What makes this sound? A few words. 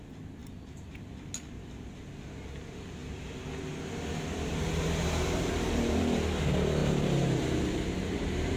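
vehicle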